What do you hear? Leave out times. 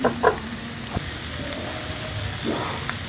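Steady sizzle and bubbling of a tabletop pan of broth, pork belly and king clam cooking.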